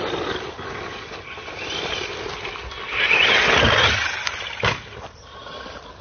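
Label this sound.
RC car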